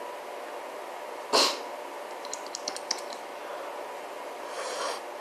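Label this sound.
breathing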